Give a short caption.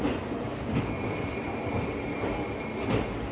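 Train passing at speed.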